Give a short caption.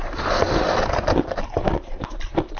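Crushed ice being bitten and chewed, a rapid, continuous run of sharp crunches.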